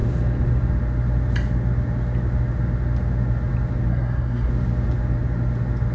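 Steady low mechanical hum with a faint hiss over it, such as room ventilation makes; a single faint click about a second in.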